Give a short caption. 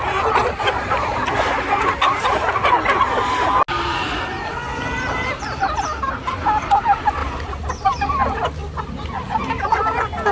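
A large flock of chickens clucking all at once, a dense, continuous chatter of overlapping calls.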